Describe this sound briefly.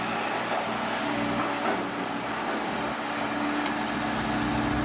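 Heavy demolition excavator at work, its diesel engine and hydraulics running steadily under load, with a few scattered knocks.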